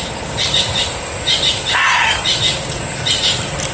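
Birds chirping in short repeated high notes, with one louder, brief call that falls in pitch about two seconds in.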